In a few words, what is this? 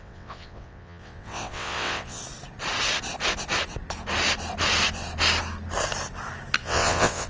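noodle slurping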